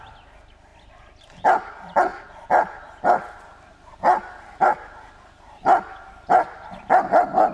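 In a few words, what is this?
dog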